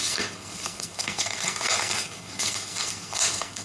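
Small paper coin envelopes and a folded banknote handled by hand: irregular rustles and crinkles of paper, with sharper ones about two seconds in and again near three and a half seconds.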